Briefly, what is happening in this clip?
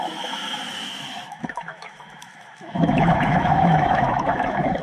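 Scuba diver breathing through a regulator underwater.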